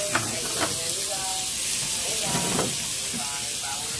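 Slices of pork belly sizzling on a tabletop grill pan: a steady frying hiss, with a few light clicks.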